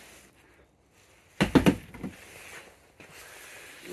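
Brief handling noise from the cardboard packaging and parts: a quick cluster of knocks and rustles about one and a half seconds in, with a smaller one just after, against quiet room tone.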